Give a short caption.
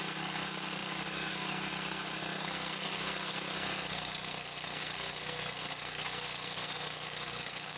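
Honda 6.5 HP single-cylinder engine of a Cub Cadet RT 65H rear-tine tiller running hard under load as its reverse-turning tines churn through soil. The engine note shifts several times as the load on the tines changes.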